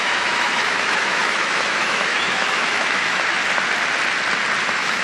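A large audience applauding, a dense, steady wash of many hands clapping.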